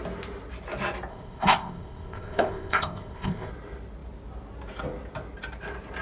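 Irregular light clicks and taps of a sheet-metal exhaust fan housing and its bracket being handled and shifted, the sharpest click a little under one and a half seconds in.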